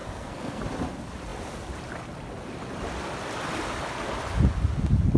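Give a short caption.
Small waves washing up on a sandy beach.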